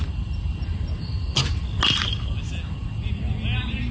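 Baseball bat hitting a pitched ball: one sharp crack about two seconds in, with a lighter click a split second before it.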